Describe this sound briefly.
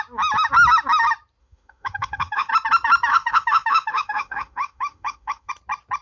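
Purple Heart Flight General specklebelly goose call blown by mouth: fast runs of short, high honking notes and single clucks.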